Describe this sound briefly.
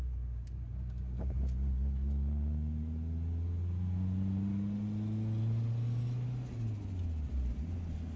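Turbocharged SOHC Honda D16Z6 four-cylinder engine heard from inside the Civic's cabin as the car is driven.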